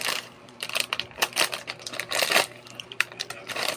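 Plastic snack packet of Oishi Fish Crackers crinkling and crackling as it is pulled open and handled, with a burst of sharp crackles about two seconds in.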